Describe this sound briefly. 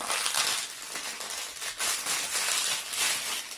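Clear plastic packaging of a diamond-painting kit crinkling and rustling as it is handled, with a scatter of small crackles.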